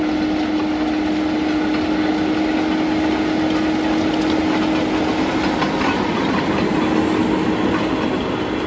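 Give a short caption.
JCB Fastrac tractor running under load, pulling a Lemken combination drill through tilled soil.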